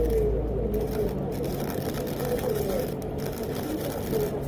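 Hand-twisted plastic sesame grinder crushing sesame seeds, a steady grainy grinding rattle.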